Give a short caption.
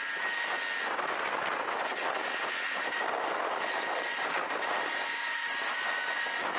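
Mobile crane running as it hoists a heavy load: a steady mechanical noise with a constant high whine.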